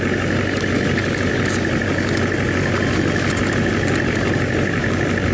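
Radio-controlled model tractor running steadily as it pulls a loaded dump trailer: a constant motor drone with a steady whine over it and a few faint ticks.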